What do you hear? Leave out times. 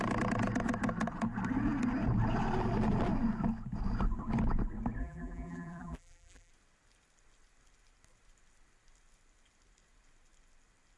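Underwater speargun shot.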